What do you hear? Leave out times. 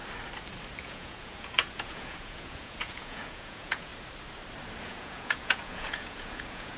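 A few faint, scattered clicks and ticks: a screwdriver prying at the seam of a Rodecaster Pro II's case, the housing clicking as it starts to come apart.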